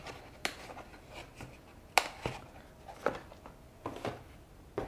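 Hands handling packaging and accessories: scattered light clicks and taps, the sharpest about two seconds in.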